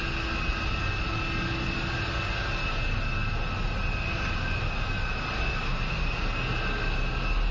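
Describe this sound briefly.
A Syma 3-channel RC helicopter flying: its small electric motors whine with a steady high tone while its coaxial rotors whir, the pitch holding level throughout.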